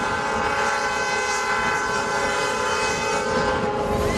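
Train horn sounding one long blast of several notes together, cutting off about four seconds in, over the low rumble of the moving train.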